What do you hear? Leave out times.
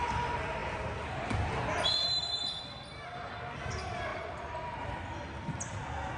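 A basketball bouncing on a hardwood gym floor in irregular thumps as players dribble, over a background of voices from players and spectators.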